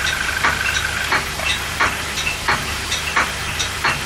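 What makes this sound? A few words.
ticking mechanism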